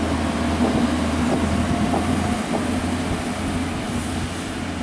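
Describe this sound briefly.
A Class 143 Pacer diesel multiple unit's underfloor diesel engine working as the train pulls out of the station, with the rumble of the train on the rails. The steady low hum fades gradually as the train draws away.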